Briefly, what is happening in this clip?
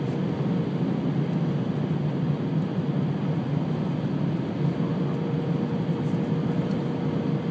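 Cabin noise of an Airbus A320 on final approach: a steady rush of jet engines and airflow heard through the fuselage by the wing.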